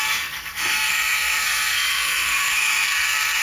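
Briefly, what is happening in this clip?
Sound-equipped model Baldwin 2-8-0 steam locomotive blowing its whistle: two long chords.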